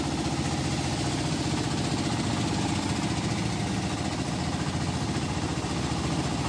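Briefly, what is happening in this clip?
Outboard engine of a wooden river boat running steadily under way, with a constant hiss over it.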